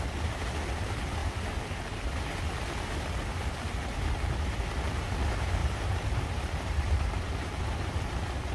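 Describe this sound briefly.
Thunderstorm rain falling on a tent, a steady hiss with a deep rumble underneath.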